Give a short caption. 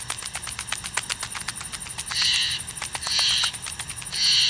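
Summer countryside ambience.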